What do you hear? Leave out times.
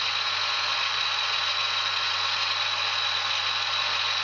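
Benchtop mini milling machine switched on.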